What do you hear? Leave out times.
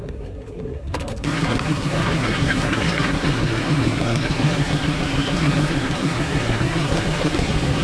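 Truck engine running at a steady low idle in heavy rain, with rain hiss and patter over the engine drone.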